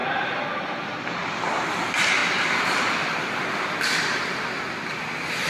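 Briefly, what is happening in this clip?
Ice hockey skates scraping and carving on the ice.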